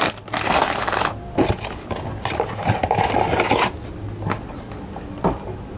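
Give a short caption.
Hands opening a small cardboard toy box and taking out its contents: scattered clicks and taps of the cardboard flaps.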